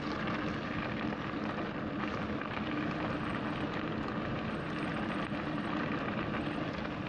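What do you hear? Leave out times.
Bikepacking bicycle riding along a track.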